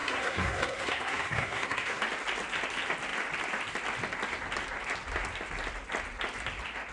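Theatre audience applauding, the clapping slowly growing quieter.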